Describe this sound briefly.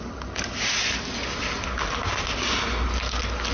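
A clear plastic bag crinkling as a phone is handled on it, with scattered light clicks and taps from the phone's parts.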